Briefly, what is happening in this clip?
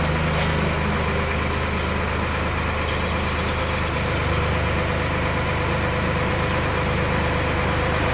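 Steady low hum of a distant engine.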